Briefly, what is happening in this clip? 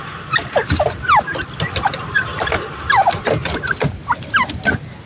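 Grey francolins calling softly: scattered short chirps, many falling in pitch, with faint clicks in between.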